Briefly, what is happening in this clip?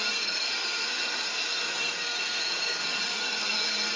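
Trim router on a LowRider v3 CNC running with a 1/8-inch bit, drilling and slotting MDF: a steady high-pitched whine with several pitches held constant over the noise of the cut.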